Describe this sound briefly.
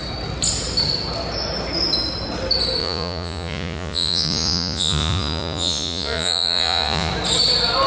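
Sounds of a basketball game in a large gym: the ball bouncing on the hardwood court, short high sneaker squeaks, and indistinct voices of players and spectators calling out, all echoing in the hall.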